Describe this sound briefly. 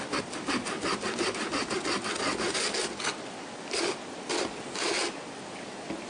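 Chewing a salami pizza slice right at the microphone: a quick run of crunchy chewing strokes.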